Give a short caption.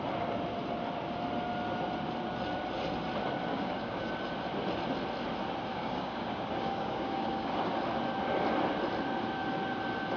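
Kobe City Subway 3000 series train running, heard from on board.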